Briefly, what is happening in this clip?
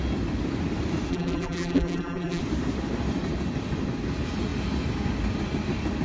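Freight train cars rolling past, a steady rumble of wheels on rail.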